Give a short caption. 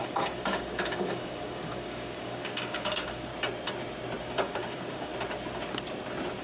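Small metal set screws and a hex key clicking and tapping against an aluminum mounting plate as the screws are put back and turned in, in irregular clusters of light clicks over a steady faint hum.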